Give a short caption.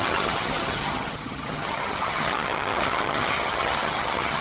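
Small waves washing onto a sandy beach.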